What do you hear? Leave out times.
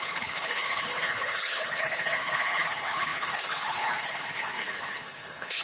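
Steady mechanical noise from a machine running.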